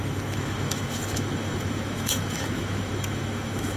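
Scissors trimming the edge off a paper tag: quiet cutting with one sharp snip a little over two seconds in and a few faint clicks, over a faint low hum.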